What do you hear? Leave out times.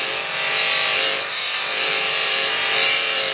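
A knife blade is ground against a spinning grinding wheel on an electric grinder: a steady motor hum under a continuous rasping grind of steel on the stone.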